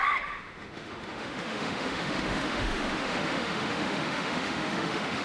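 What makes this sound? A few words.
crowd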